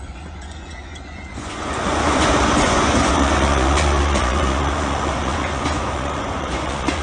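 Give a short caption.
Diesel High Speed Train with Class 43 power cars running into a station platform.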